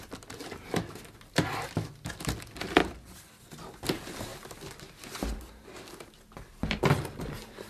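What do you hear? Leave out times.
Cardboard parcel being torn open by hand: packing tape and cardboard ripping and crinkling in irregular bursts, with dull thunks as the box and its flaps are handled, and a couple of short pauses.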